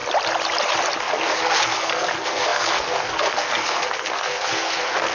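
Water splashing and trickling from kayak paddle strokes: a steady, dense patter of small splashes and drips.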